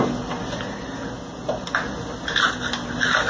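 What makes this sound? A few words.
garlic peeling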